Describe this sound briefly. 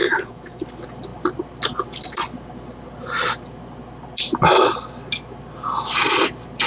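Close-up eating sounds of a person eating ramen noodles and swimming crab: wet chewing and smacking clicks.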